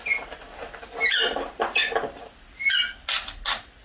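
A German Shepherd squeezing a squeaky ball toy in its jaws, giving about three short high squeaks a second or more apart, with a few light clicks in between.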